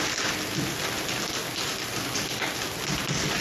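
Clear plastic packaging bags crinkling and rustling as a bagged circuit board and smaller parts bags are handled and unwrapped, with two sharper clicks near the end.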